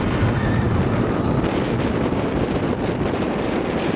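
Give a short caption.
Steady rush of wind buffeting a camera mounted on the front of a steel roller coaster train at speed, mixed with the low rumble of the train's wheels running along the track.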